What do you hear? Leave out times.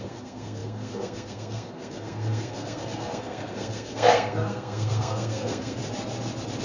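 Graphite pencil scratching and rubbing on paper as a drawing is shaded.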